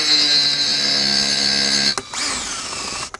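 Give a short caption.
Angle grinder cutting metal, running with a steady high whine.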